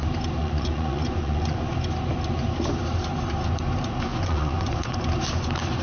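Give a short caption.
Howard Miller 612-437 mantel clock movement ticking at an even rate over a steady low hum.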